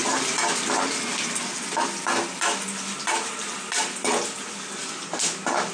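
Perforated metal spatula scraping and tapping against a nonstick kadai in irregular strokes, stirring peanuts, lentils and dried red chillies frying in hot oil, over a light sizzle. This is the tempering being fried until it turns red.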